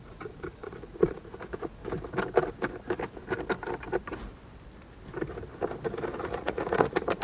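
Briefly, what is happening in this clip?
Screwdriver turning the small screws that hold the fan regulator to a Saab 9-3's plastic cabin blower motor housing.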